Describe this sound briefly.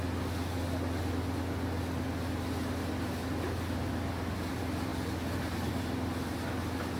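Steady low mechanical hum of a motor running continuously at an unchanging pitch and level, with a few faint clicks.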